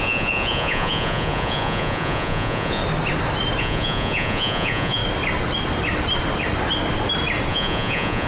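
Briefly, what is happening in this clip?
Wild birds singing: series of quick, repeated downward chirps.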